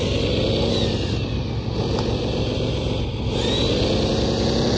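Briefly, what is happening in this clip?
Radio-controlled model Cat mining machines (6015B excavator and 793D haul truck) working, their engine sound revving up and down in pitch over a steady low hum.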